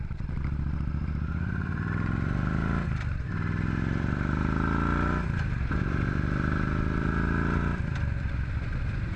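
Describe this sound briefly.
Yamaha V-Star 950 V-twin pulling away and accelerating through the gears.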